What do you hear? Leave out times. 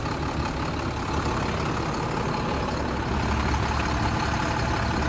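2006 International 4400 truck's diesel engine idling steadily.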